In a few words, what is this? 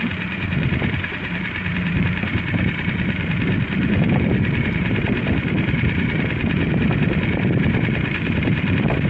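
boat engine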